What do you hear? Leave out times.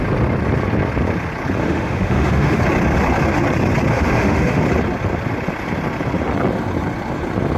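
Dennis Sabre fire engine's diesel engine idling steadily.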